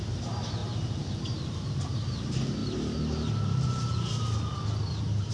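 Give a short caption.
Steady low engine rumble.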